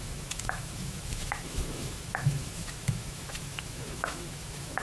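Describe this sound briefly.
Close-miked ASMR trigger sounds.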